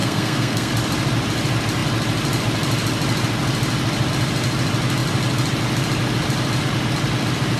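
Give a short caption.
A homemade rotary rig of small DC motors and spinning arms on an aluminium frame, running at a steady speed: a continuous mechanical whir and hum that does not change.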